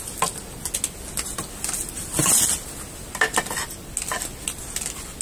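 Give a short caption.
Close crinkling and rustling of something being handled.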